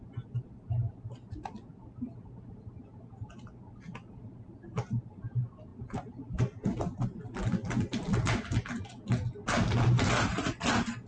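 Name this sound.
card pack wrapper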